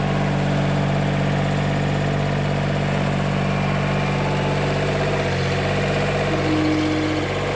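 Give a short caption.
Gehl 1620 mini skid steer's diesel engine running steadily.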